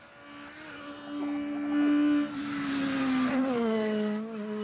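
Rally car engine running at high revs as the car approaches at speed, getting louder, then passing close by; the engine note falls about three and a half seconds in and carries on at a lower pitch.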